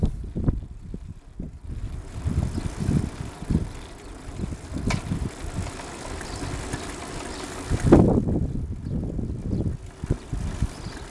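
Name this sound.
wind noise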